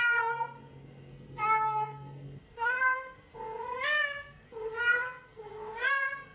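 A female cat in heat meowing over and over, a short call about once a second, some calls rising and falling in pitch: the calling a queen makes for a tom.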